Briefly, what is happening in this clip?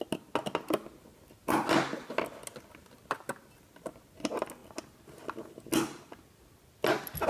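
Scattered sharp clicks, taps and light metallic clatter of small wires, a little hand tool and a circuit board being handled on a work table while power leads are fitted into a screw terminal.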